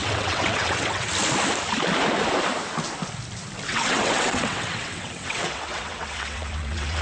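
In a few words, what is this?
ocean waves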